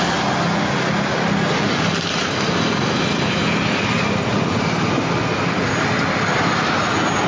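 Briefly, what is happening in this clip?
Steady road traffic noise, with the low hum of engines swelling and fading as vehicles pass several times.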